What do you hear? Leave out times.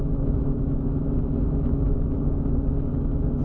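Microlight trike's engine and propeller running steadily in flight.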